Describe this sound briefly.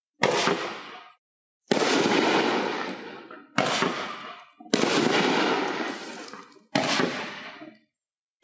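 A 12-shot consumer firework cake (Hot Fireworks' Chef's Kiss) firing aerial shells one after another.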